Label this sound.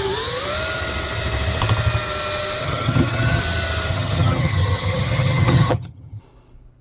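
drill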